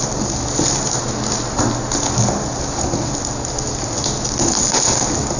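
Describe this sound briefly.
Thin plastic wrapping crinkling and rustling as hands pull it off a cardboard box, with scattered small crackles.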